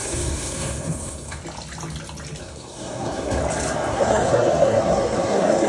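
Water running steadily from a brass tub spout into a bathtub. The flow sound drops for a moment about one and a half seconds in, then comes back up and holds steady. The water is coming out of the spout because the valve's diverter button has popped back out when the water was turned on, instead of staying in to send the flow up to the shower.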